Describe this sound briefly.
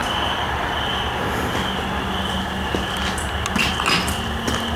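Footsteps and handling thuds among loose boards and debris.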